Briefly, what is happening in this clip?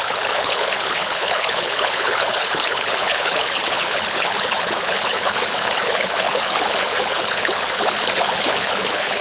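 Shallow stream running steadily over stones.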